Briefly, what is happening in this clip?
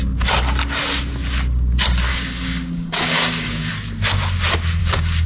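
Steel shovel scraping and digging into sand, tipped into a metal wheelbarrow.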